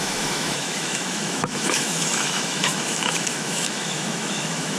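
Handling of a spinning rod and reel: one sharp click about one and a half seconds in, a softer one just after, and a few faint ticks, over a quiet steady background hiss.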